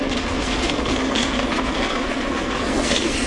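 Mountain bike riding fast down dirt singletrack: wind rushing over a chest-mounted camera and knobby tyres rolling, with a steady low hum and scattered clicks and rattles from the bike over the rough ground.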